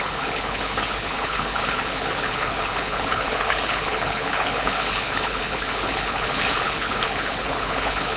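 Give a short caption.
Thick spiced curry gravy with hilsa fish roe bubbling at a simmer in a pot while a wooden spatula stirs it, over a steady hiss, with a few faint clicks.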